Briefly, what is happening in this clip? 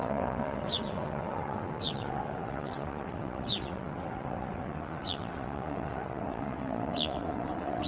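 Distant jet airliner noise, a broad rushing hum that slowly swells and fades as the aircraft moves.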